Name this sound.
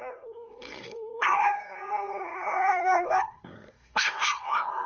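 dog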